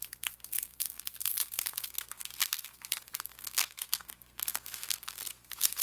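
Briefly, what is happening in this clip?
Foil booster-pack wrapper crinkling in the hands as it is torn open: dense, irregular crackling.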